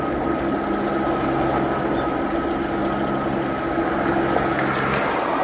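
Cruise ship Nippon Maru's machinery droning steadily across the water as it passes, a low hum of several steady tones over a broad rushing noise; the deepest hum drops away about five seconds in.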